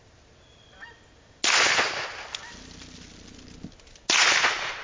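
Two loud pistol shots about two and a half seconds apart, each dying away quickly: a Walther PPK/S firing high-velocity CCI Stinger .22 LR rounds.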